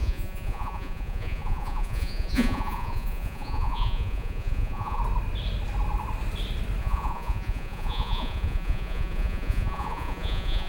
碧湖公園, Taipei City - Parks and Community
Frogs sound, Insects sound, Aircraft flying through, Traffic Sound
Neihu District, Taipei City, Taiwan, 4 May, 10:54